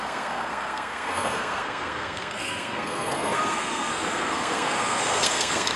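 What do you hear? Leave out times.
City street traffic.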